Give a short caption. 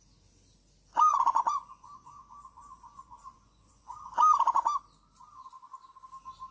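Zebra dove (perkutut) cooing.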